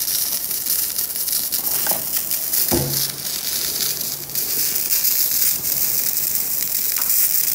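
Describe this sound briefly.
A Tesla coil's spark gap sparking steadily, a faint continuous crackling hiss of many tiny irregular snaps from the high-voltage discharge.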